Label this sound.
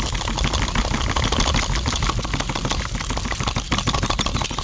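small electric motor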